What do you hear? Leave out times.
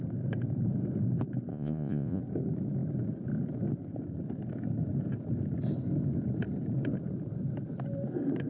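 Wind rumbling on the microphone and mountain bike tyres rolling over a dirt trail while riding, with frequent sharp clicks and knocks from the bike.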